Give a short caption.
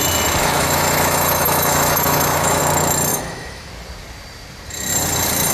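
Rough mechanical rattle of heavy construction machinery running.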